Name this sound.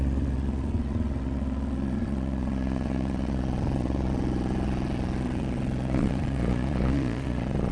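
ATV engine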